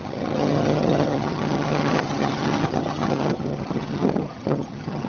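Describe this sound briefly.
Quad bike (ATV) engine running as it is ridden over a rough dirt trail.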